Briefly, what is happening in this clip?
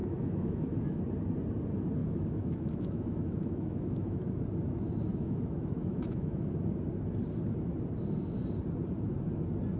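Steady airliner cabin noise of an Airbus A350-1000 in cruise: a constant low rush of airflow and engine drone.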